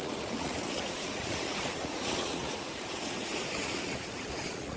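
Sea waves washing against the rocks of a breakwater, with wind blowing across the microphone: a steady rushing noise.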